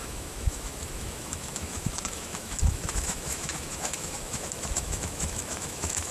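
Hoofbeats of a ridden gaited horse moving at a gait over a grassy field, faint at first and growing louder and closer near the end as the horse comes past.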